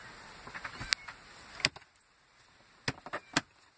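A handful of separate sharp clicks and light knocks, two in the first half and three in quick succession near the end, over a faint background hiss.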